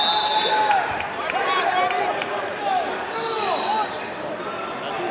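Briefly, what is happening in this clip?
Echoing arena crowd noise at a wrestling tournament: many voices of spectators and coaches talking and calling out at once, with no single voice standing out. A few short, steady high tones sound now and then.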